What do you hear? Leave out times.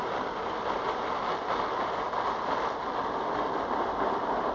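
Aquatus Prime combination car wash running its touchless programme: a steady rushing hiss that holds at the same level throughout.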